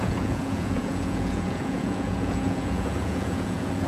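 Large Caterpillar hydraulic crawler excavator's diesel engine running steadily while the machine digs.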